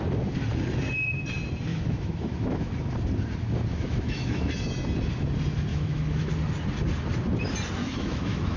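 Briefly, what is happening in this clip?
Freight cars of a mixed freight train (gondolas, tank cars, coil cars) rolling past: a steady rumble and clatter of steel wheels on rail, with a few brief high wheel squeals.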